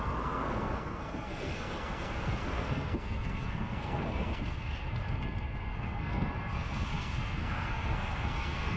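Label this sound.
wind noise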